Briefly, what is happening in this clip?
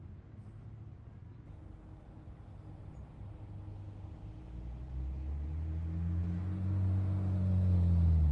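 Car engines going past at low speed, one after another.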